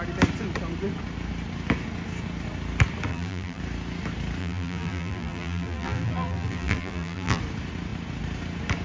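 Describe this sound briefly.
A basketball bouncing on an outdoor hard court.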